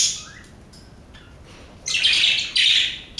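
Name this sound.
budgerigar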